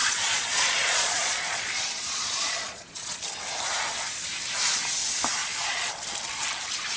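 Hissing spray of water and shampoo from an Aqua-Comb, a comb-shaped hose spray head, as it is drawn through a dog's wet coat. The spray dips briefly a little past two and a half seconds in, then resumes.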